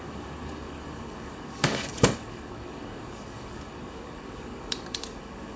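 Two sharp knocks about half a second apart as a smartphone is set down on a table, then a few light clicks from handling a phone, over a steady background hiss.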